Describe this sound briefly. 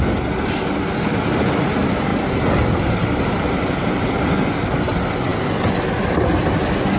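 Residential garbage truck at work.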